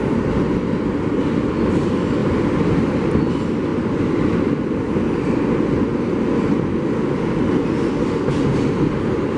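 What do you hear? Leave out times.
New York City subway train running along the track: a steady, loud rumble and rattle of wheels and car.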